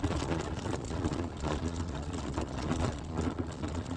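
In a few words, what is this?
vehicle on gravel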